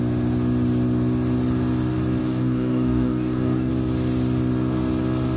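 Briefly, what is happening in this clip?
Small boat's engine running steadily at speed, with water hissing and splashing along the hull.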